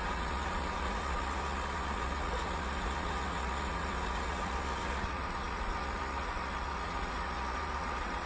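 Heavy wrecker's diesel engine running steadily with a deep hum and a faint steady whine above it, working the boom as the overturned cement mixer truck is lifted. The low engine note drops a little about halfway through.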